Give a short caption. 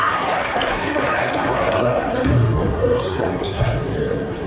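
Live basketball game in an echoing gymnasium: the ball bouncing on the hardwood court in repeated thuds, under a steady mix of shouting players and spectators.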